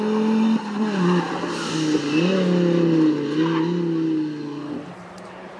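Audi Sport quattro S1 E2 Group B rally car's turbocharged inline-five engine running at high revs as it passes close. The pitch drops about a second in, then rises and falls again as the car pulls away, and fades out near the end.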